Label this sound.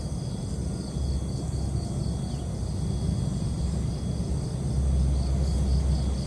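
insects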